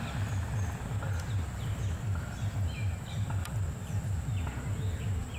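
Open-field ambience: a low rumble pulsing about three or four times a second, with scattered faint chirps of small birds and two sharp clicks, one past the middle and one near the end.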